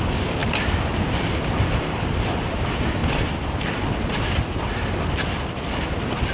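Steady rolling rumble of a dog scooter's tyres on a dirt forest trail at running speed, mixed with wind on the microphone and faint irregular rattles and clicks from the scooter.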